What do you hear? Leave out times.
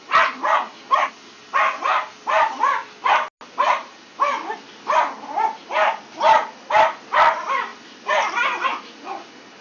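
Jack Russell terrier puppy barking and yapping non-stop in quick runs of sharp barks with short breaks, at a vacuum cleaner whose motor noise runs steadily underneath.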